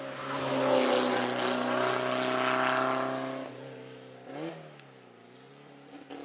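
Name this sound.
car engine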